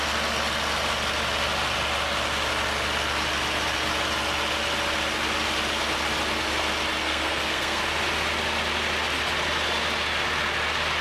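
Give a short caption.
Diesel engines of Fendt tractors and a Mercedes-Benz truck running steadily under load, the tractors towing the beet-laden truck and trailer through the muddy field.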